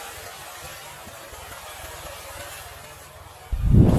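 Pool water splashing and churning as a person plunges in, a steady rushing spray. A sudden loud low thump near the end.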